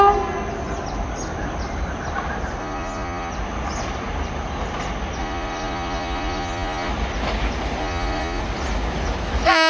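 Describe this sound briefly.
Horn of an Indian Railways WAP-7 electric locomotive hauling an express train.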